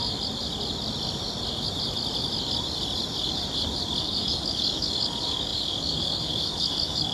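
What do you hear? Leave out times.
Steady chorus of singing insects in a field: a continuous high-pitched trill with a fast, even pulsing texture, fairly faint.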